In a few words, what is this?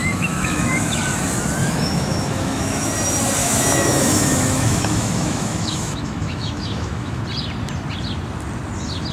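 RC airplane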